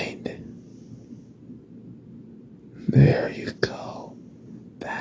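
A man's close-miked breathy whispering in three short bursts: at the start, about two and a half seconds in, and near the end. The middle burst is the loudest, with a low hum of voice in it, and a few small mouth clicks fall between.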